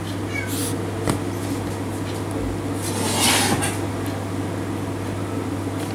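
A kitten mewing, loudest a little past the middle, over a steady low hum.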